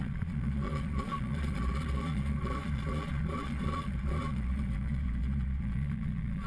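Snowmobile engine running steadily while the sled rides over snow, heard up close from the hood.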